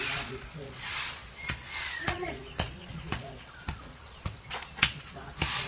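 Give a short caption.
Insects droning steadily in one continuous high-pitched tone, with short chirps heard now and then over it.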